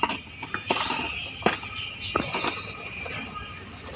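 Small metal hand trowel scraping and scooping potting soil in a plastic plant pot: a string of short, irregular scrapes and clicks. A steady high insect trill runs behind from about a second in.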